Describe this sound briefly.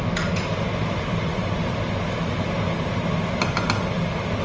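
A pan of soup on a gas stove under a steady low hum, with a few light clinks and taps from a spoon and ingredients at the pan now and then.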